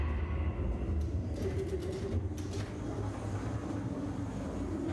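A ride car rumbling and rattling along its track in a dark ride, with a few sharp clicks between about one and two and a half seconds in.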